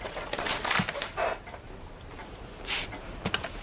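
Newspaper rustling and a few light knocks and clicks, with a short hiss about three seconds in.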